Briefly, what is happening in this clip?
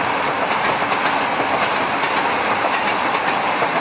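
ST48 diesel freight locomotive passing close.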